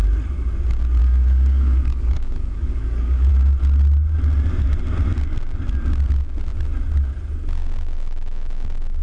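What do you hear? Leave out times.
Toyota Hilux Vigo pickup driving over soft sand dunes.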